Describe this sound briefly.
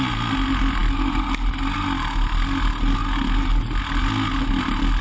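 Enduro motorcycle engine running while riding a woodland trail, the throttle opening and closing so the pitch rises and falls.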